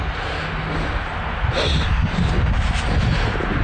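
Camera handling noise and wind rumbling on the microphone, with a brief rustle about two seconds in.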